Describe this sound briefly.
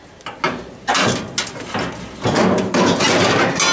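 Pliers working a metal part inside a sheet-metal cabinet.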